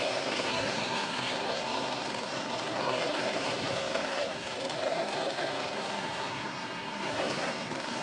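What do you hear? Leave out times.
Small go-kart engines running as karts lap a track.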